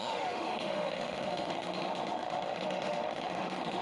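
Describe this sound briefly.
Two-stroke chainsaw running, mostly steady, with its engine pitch rising and falling in several swells.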